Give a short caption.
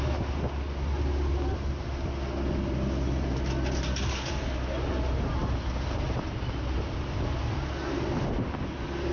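Steady low rumble of a moving vehicle's engine and travel noise.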